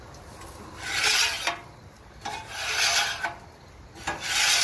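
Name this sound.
griddle scraper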